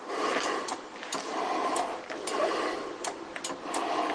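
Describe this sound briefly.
Brake bleeding at a motorcycle's front brake caliper: a run of sharp clicks mixed with soft squelching as fluid and air are worked out through the bleed nipple and tube.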